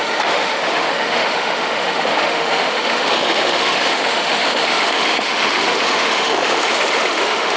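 Diesel engine of a wooden abra water taxi idling with a steady knocking clatter while moored at the landing, with a sharp knock about half a second in.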